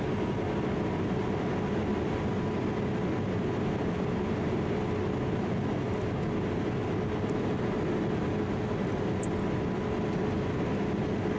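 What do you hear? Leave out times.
Boeing 787-8 airliner noise: an even, unchanging rumble with a steady mid-pitched hum and a fainter higher tone.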